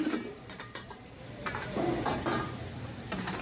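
Several sharp metal clanks and scrapes of a karahi: an upturned metal wok used as its lid is lifted off with tongs, and a ladle scrapes through the mutton in the pan.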